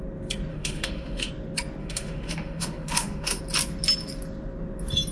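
Small screwdriver turning a snugly fitted screw out of a machined aluminum part: a run of light metallic clicks and ticks, a few a second, coming quicker after about three seconds.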